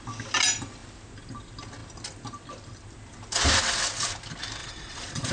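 Water in a kitchen sink as a fish is rinsed: dripping and light splashing, a sharp knock under a second in, and a rush of running water about three and a half seconds in.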